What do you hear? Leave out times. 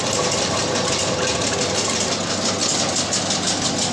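Electric-motor-driven paddy thresher running, its threshing drum spun by belt from the motor: a loud, steady hum with a fast, even rattle.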